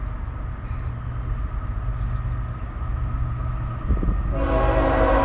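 Lead locomotive's air horn, a CSX GE ET44AH on an approaching freight, sounding a held chord of several tones. It starts suddenly near the end over a low steady rumble.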